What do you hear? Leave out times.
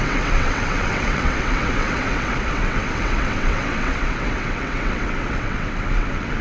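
Wind rushing over the microphone on a moving motorcycle, a steady roar with the bike's engine running underneath as it cruises along.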